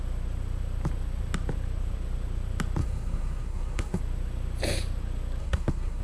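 Computer mouse clicking about ten times, several of them in quick press-and-release pairs, over a low steady hum. A short, louder noisy burst comes about four and a half seconds in.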